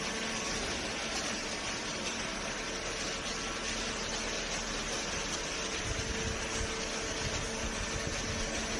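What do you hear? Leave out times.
Hydraulic cardboard baler and its feed conveyor running.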